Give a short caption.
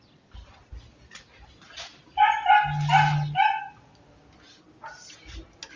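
A dog barking, high-pitched.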